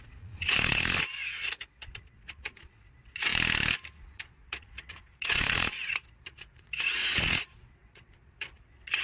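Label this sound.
impact wrench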